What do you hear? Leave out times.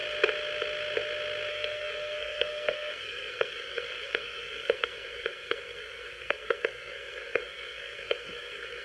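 Realistic Timekube shortwave radio receiving the WWV time signal: a steady audio tone over static hiss.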